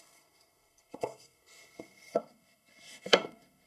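A wooden board knocking and tapping against the spindle moulder's fence and table as it is positioned by hand: several separate knocks, the loudest a little over three seconds in.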